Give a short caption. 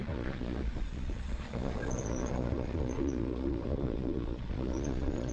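Wind rushing over the microphone of a camera mounted on a mountain bike, with steady tyre noise on the gravel trail and occasional knocks as the bike rides over bumps.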